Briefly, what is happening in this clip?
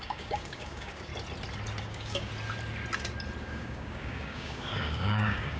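Sea Foam fuel treatment pouring from its plastic bottle into a car's fuel filler neck, a steady pour.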